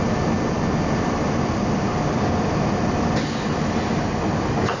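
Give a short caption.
Sound inside a Keisei 3500-series commuter train car.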